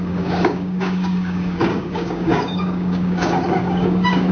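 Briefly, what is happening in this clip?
Komatsu PC200-8 excavator's six-cylinder diesel engine running steadily under load while the machine crawls across a steel trailer deck, its steel tracks clanking and knocking irregularly against the deck.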